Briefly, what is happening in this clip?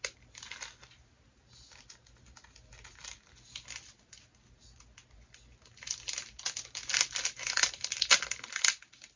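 Small clear plastic packet crinkling as it is handled and picked open, in scattered short rustles.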